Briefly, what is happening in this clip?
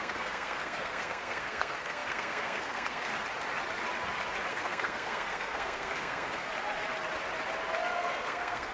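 Large concert-hall audience applauding, with cheering voices over the clapping.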